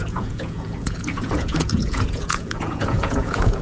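Water sloshing against a small boat's hull under a low steady rumble, with scattered sharp clicks and knocks as metal pliers work a hook out of a fish's mouth.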